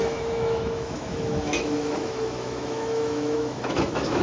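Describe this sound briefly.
Liebherr R 930 excavator working: its engine runs steadily under a held whine.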